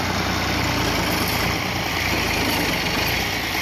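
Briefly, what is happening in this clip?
Farm tractor's diesel engine running under load as it tries to haul a sand-laden trolley through deep mud.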